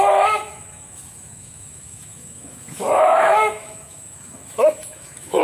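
Billy goats bleating: a loud call at the start, another about three seconds in, a short one near five seconds and a longer one just before the end.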